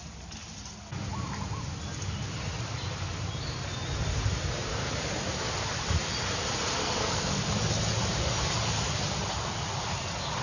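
Wind buffeting the microphone outdoors: a steady low rumble under a hiss, setting in about a second in. A short bird call comes just before it, and there is a single knock about six seconds in.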